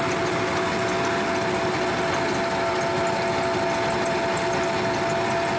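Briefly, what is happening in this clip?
Kubota rice combine harvester's diesel engine running steadily under load as the machine crawls on its tracks through a boggy rice field.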